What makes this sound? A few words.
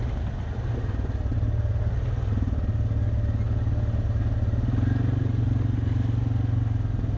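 ATV engine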